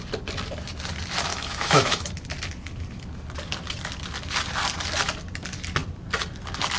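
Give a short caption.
Foil trading-card pack wrappers crinkling and rustling as packs are handled and torn open. Irregular bursts come with a few sharp clicks.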